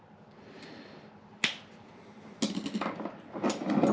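Hands handling a brass air fitting, thread-seal tape and the inflator body, making small sharp clicks and rustling. One click comes about one and a half seconds in, then a cluster of clicks and rustling in the second half.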